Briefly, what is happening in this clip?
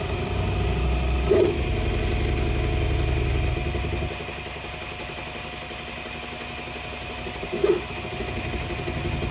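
Ortur Laser Master 2 Pro diode laser engraver running a fill pass, its stepper motors whirring in a fast repeating pattern as the head scans back and forth across the tile, over a steady hum.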